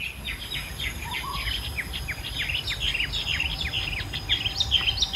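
Many small birds chirping together, a dense chorus of short falling chirps, several a second, growing louder toward the end. A thin steady high tone and a low background rumble run underneath.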